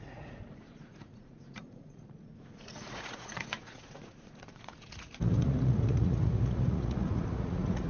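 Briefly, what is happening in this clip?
Kindling and split logs crackling and snapping as a fire catches in a small steel wood-burning stove, with scattered sharp pops.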